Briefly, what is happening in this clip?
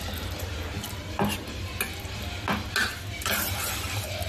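A metal spoon stirring thick gram-flour pakora batter in a stainless steel pot, making a wet, squelching scrape as water is worked in to get the batter smooth.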